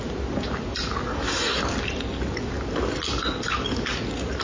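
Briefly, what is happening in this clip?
A person chewing raw salmon sashimi, with many short sharp mouth clicks at an irregular pace.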